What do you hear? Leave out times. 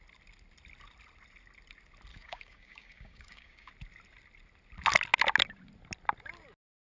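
Small waves sloshing and lapping against a camera held at the water's surface.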